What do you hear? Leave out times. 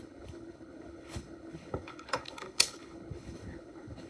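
Hands handling and flipping through a stack of stiff printed paper sheets: rustling, paper sliding on paper, and scattered sharp clicks and taps, over a faint steady hum.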